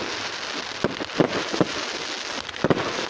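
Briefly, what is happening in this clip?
Fireworks going off in quick succession.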